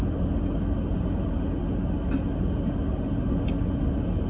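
Steady low rumble of a car heard inside its cabin, the engine or ventilation running, with two faint clicks in the middle.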